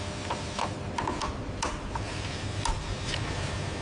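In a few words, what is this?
clicks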